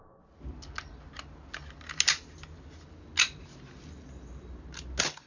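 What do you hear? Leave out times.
CO2 blowback air pistol (ASG CZ 75 P-07 Duty) firing. The first five shots are played slowed down, each a long, muffled bang.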